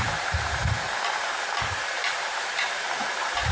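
Cow trotters in thick tomato sauce simmering in a pot: faint, irregular soft plops of bubbles bursting, with a few light ticks.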